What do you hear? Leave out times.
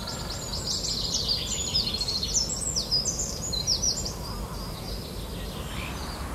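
Small birds twittering.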